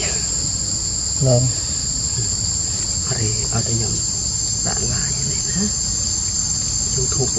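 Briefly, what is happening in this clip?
Steady, high-pitched insect chorus droning without a break.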